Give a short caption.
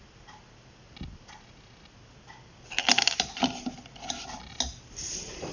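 Posca paint markers clicking and clattering against each other and their pot as one is pulled out.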